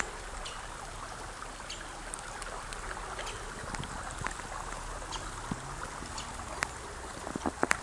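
Shallow woodland stream running over stones: a steady rushing babble. A few crisp footstep crunches in snow come near the end.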